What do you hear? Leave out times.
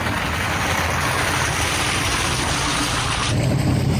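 Pickup truck driving on a wet, snow-covered road, with tyre hiss growing steadily louder as it approaches.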